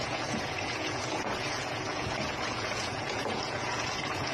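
Chicken caldereta simmering in an open pot: a steady hiss with scattered sharp pops and ticks from the bubbling sauce, the loudest about one and a half seconds in.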